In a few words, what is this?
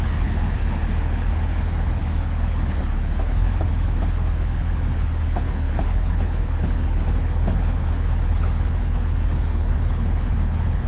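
motor grader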